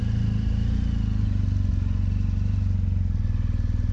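Motorcycle engine running at low revs with a low, steady beat; about three seconds in the pulses become more even as the bike gets under way.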